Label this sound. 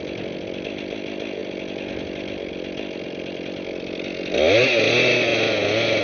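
chainsaw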